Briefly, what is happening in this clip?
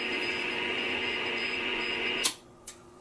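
Shortwave receiver hiss and band static from a vintage National NC-173 tube receiver.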